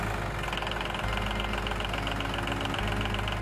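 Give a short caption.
Tractor engine running steadily with a fast knocking beat.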